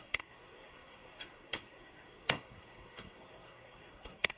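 Computer mouse clicking: about four short, sharp clicks spread a second or so apart, the first and last loudest, against a quiet room.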